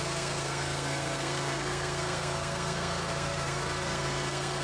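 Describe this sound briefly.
Kawasaki FX730V V-twin gas engine of a Toro STX-26 walk-behind stump grinder running steadily.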